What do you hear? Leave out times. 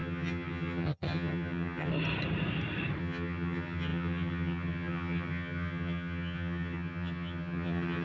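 Light metal clicks of pliers and a pick working the spring of a water pump's mechanical seal on the motor shaft, over a steady low background rumble.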